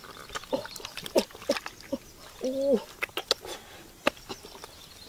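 Hands digging through wet mud, a string of squelches and sharp wet smacks. A short pitched call sounds about two and a half seconds in.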